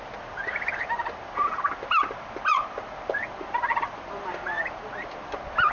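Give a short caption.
Young turkeys calling on and off.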